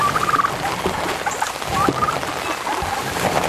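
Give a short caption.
Turkeys calling again and again in short, high-pitched yelps and chirps, over the steady hiss of falling rain.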